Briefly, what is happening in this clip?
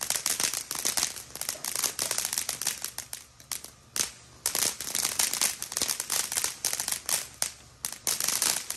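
Consumer fireworks crackling.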